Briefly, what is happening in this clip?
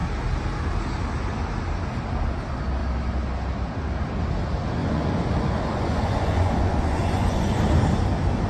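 City road traffic.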